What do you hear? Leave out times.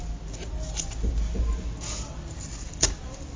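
Jigsaw puzzle pieces sliding and tapping on a tabletop as they are moved and fitted together: faint scattered clicks and rustles.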